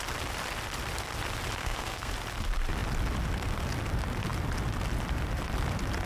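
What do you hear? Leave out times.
Steady rain falling, an even hiss of drops.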